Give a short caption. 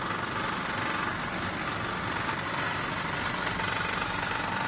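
Soft-tile production line machinery running: a loud, steady noise over a constant low hum.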